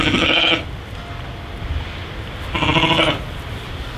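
Sheep bleating twice, two wavering calls about two and a half seconds apart, the first a little longer than the second.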